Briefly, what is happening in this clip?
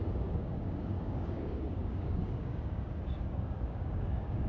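Boeing 737-800 freighter's two CFM56 jet engines running as it moves on the ground: a steady low rumble.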